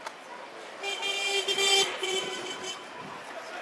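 A vehicle horn sounds once, a steady note lasting about a second and a half, over the low noise of street traffic.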